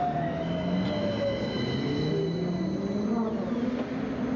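An ATM 7500/7600-series low-floor tram (AnsaldoBreda Sirio) braking to a stop at a platform: its electric traction drive whines in several tones that mostly fall in pitch as it slows, over steady high-pitched tones. A few clicks come near the end.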